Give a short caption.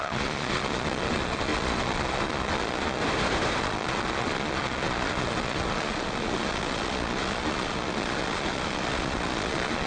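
Wind buffeting the microphone and water rushing past a Sea-Doo personal watercraft running at top speed, around 64 mph, with a thin steady whine underneath.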